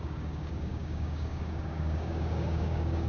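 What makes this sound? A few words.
vehicle engine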